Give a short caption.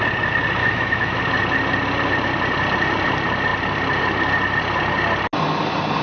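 Heavy engine idling steadily.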